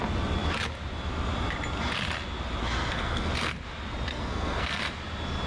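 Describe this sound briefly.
Makita cordless impact driver running down the front-cover bolts of a bolt-together torque converter in four short bursts, over a steady low hum. The bolts are only being lightly seated, drawing the two halves evenly together before final torquing to spec.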